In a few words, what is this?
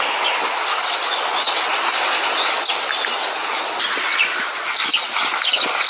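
bird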